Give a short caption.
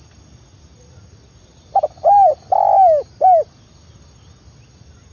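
Spotted dove (tekukur) cooing.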